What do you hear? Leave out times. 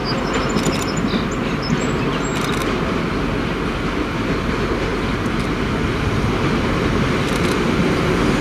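Loram rail grinder train rolling past on steel rails.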